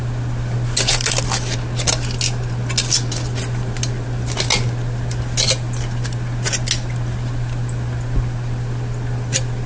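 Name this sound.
blister pack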